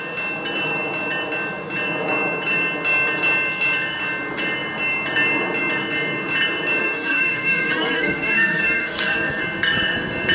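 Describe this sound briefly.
GO Transit commuter train's diesel locomotive approaching and drawing close, its engine sound rising and falling in pitch and growing steadily louder.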